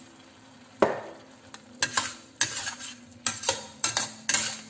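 Metal spatula scraping and knocking against a stainless steel wok as sliced gourd and scrambled egg are stir-fried. There are about eight sharp strokes in an uneven rhythm, starting about a second in.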